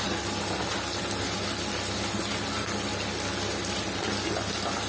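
Fish pieces, onions and chilli powder sizzling gently in oil in a kadai: a steady soft hiss with a few faint crackles.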